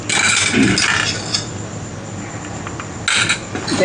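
A metal spoon clinking and scraping against stainless steel bowls: a cluster of clinks and scrapes in the first second, then a single sharp clink a little after three seconds in.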